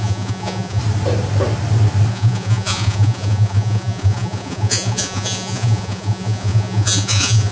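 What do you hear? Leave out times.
A spoon clinking against a stainless steel cooking pot while food is stirred.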